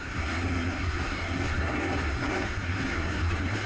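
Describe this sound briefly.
Off-road vehicle engine revving up and down several times over a low rumble.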